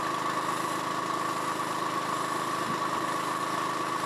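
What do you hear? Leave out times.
Small engine of a crop-spraying rig running steadily, driving the pump that feeds the spray hose.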